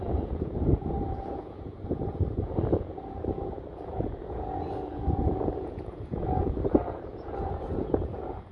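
Wind buffeting the microphone in uneven gusts, with faint short tones coming and going above the rumble.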